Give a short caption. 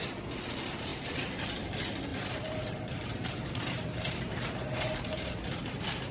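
Metal shopping cart rolling across a store floor.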